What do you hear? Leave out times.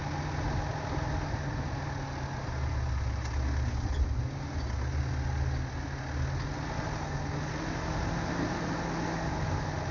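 Four-wheel drive's engine running at low revs as it crawls along a dirt track.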